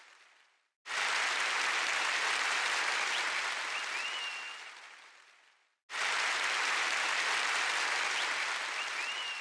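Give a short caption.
Crowd applause.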